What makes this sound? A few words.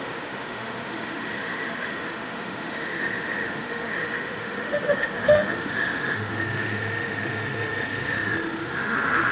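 food processor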